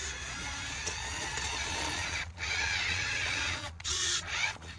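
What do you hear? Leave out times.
Small electric gear motors of RC toy construction machines whining in short runs, starting, stopping and changing pitch as the machines work.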